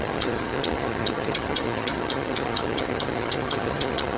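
Bandsaw blade butt welder's anneal button being pulsed, about fifteen sharp clicks at roughly four a second, heating the fresh blade weld in short bursts to anneal it.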